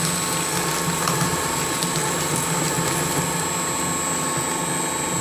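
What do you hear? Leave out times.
Electric paper shredder running steadily, its motor humming as shredded paper is fed through cutters gummed with sticky toy goo.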